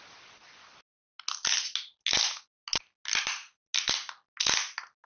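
Coarse sea salt being crushed over focaccia dough: about seven short, crackling crunches, one every half second or so.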